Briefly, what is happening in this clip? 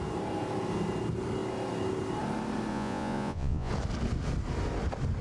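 A 300-horsepower outboard engine running hard at high speed on a planing aluminium boat.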